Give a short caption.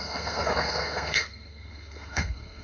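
Small handheld butane torch hissing steadily as its flame is passed over wet acrylic pour paint.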